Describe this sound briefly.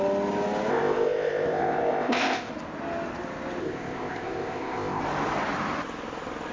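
Supercar engines revving and accelerating away one after another, among them a Lamborghini Aventador S and a Porsche 918 Spyder, with repeated rising rev sweeps.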